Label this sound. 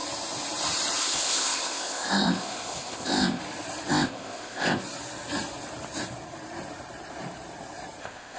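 steam locomotive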